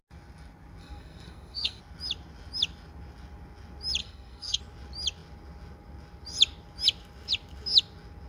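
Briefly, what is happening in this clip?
Newly hatched chicken chick peeping: about a dozen short, high, falling peeps in small clusters.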